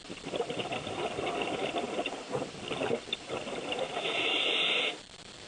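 Scuba diver's exhaled air bubbling out of the regulator, heard underwater: a gurgling rush of bubbles for about five seconds that cuts off suddenly.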